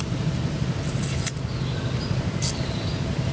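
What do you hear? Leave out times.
Eating crab: a series of short clicks and crunches as the shell is bitten and sucked, over a steady low rumble. A bird chirps faintly now and then.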